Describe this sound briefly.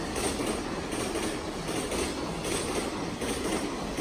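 Long JR Freight container train passing at speed, its wagon wheels clattering over rail joints in a steady rhythm.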